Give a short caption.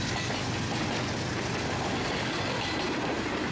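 Freight cars of a CSX train rolling past over jointed rail, the wheels clicking over the rail joints in a steady clickety-clack.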